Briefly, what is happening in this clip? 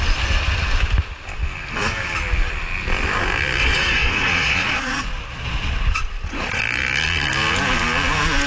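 Yamaha YZ250 two-stroke motocross engine heard close on the bike, revving hard up and down through the gears while racing. The throttle is chopped off briefly a few times before the revs climb again.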